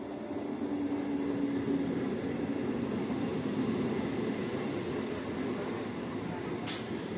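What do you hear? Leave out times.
Electric multiple unit (EMU) suburban local train running past along the rails.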